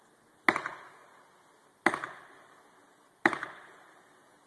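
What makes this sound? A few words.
tree chopping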